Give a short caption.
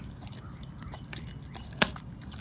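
A dog chewing and gnawing on raw pork ribs, with irregular sharp crunches as its teeth crack through the rib bones, which are not that hard.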